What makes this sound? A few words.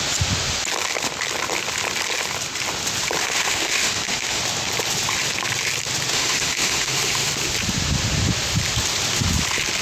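crumbling ash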